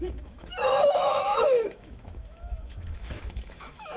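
A woman's loud, high-pitched wailing cry, about a second long, rising and then falling in pitch, starting just under a second in; quieter voices follow.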